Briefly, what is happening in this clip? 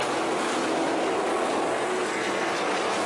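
Sprint cars racing on a dirt oval, engines running hard in a steady, dense engine noise with no letup.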